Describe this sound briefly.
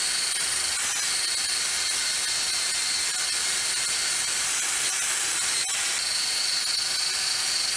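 Cordless drill spinning a wire wheel brush against a steel hatchet head held in a vise: a steady high hiss of wire bristles scrubbing the metal.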